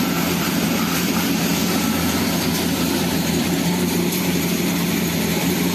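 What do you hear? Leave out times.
Kubota DC-70 combine harvester's diesel engine running steadily as the machine cuts and threshes rice, a loud, even drone with a deep hum that does not let up.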